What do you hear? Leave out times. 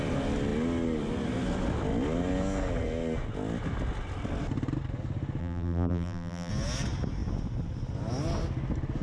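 KTM enduro motorcycle engine revved in short throttle bursts.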